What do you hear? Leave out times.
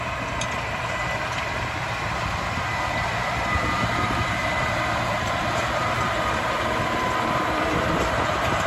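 New Holland 7840 tractor's six-cylinder diesel engine running steadily under load while pulling a PTO-driven power harrow and seed drill.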